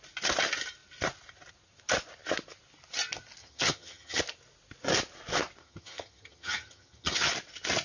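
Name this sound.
chopping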